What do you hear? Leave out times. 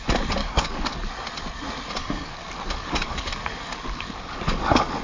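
A mountain bike riding down a rough dirt and rock trail: tyres rolling and scrabbling over dirt, roots and rock, with many knocks and rattles from the bike over the bumps.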